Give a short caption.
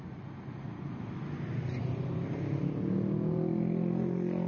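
Street traffic noise.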